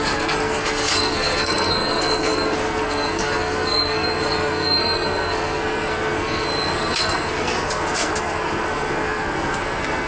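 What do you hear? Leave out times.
City bus heard from inside the cabin while driving: the engine's drone slowly falls and rises in pitch as it speeds up and slows, over steady road noise, with a few clicks and rattles.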